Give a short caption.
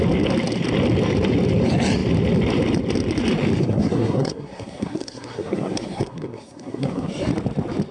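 Cyclocross bike's tyres rumbling over a gravel track, with wind on the microphone.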